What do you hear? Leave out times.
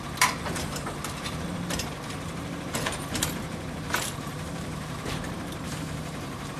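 Garbage truck's diesel engine running steadily while its automated side-loader arm lifts and tips a wheelie bin, with scattered knocks and clanks from the arm and bin.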